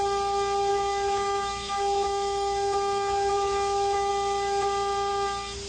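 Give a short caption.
CNC router spindle running at speed with a steady high whine while a 2.5 mm single-flute end mill cuts an aluminium plate, with hiss from the air blast on the cutter.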